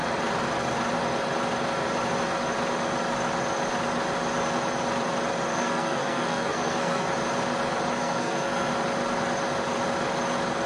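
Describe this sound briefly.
Vertical milling machine running steadily.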